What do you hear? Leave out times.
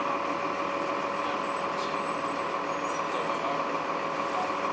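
Inside a 2002 Blue Bird CS transit bus, its Cummins ISC inline-six turbodiesel and Allison automatic drivetrain hum steadily with a constant whine.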